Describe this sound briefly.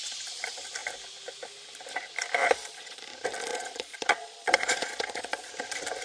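A bicycle rolling on asphalt, heard through its bike-mounted camera: steady road and wind noise with frequent small rattles and knocks as the bike and camera mount jolt over the pavement.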